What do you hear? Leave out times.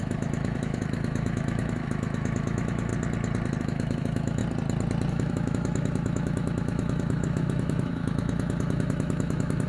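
McCulloch 32cc two-stroke string-trimmer engine, converted for an RC plane and turning an 18x6 propeller, running steadily at a constant speed.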